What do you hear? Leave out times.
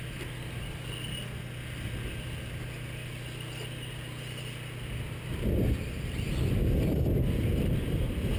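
A steady low hum.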